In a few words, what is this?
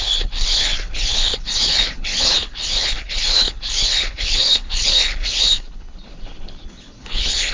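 air pump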